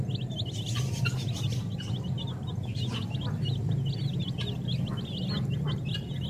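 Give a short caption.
A flock of chicks peeping.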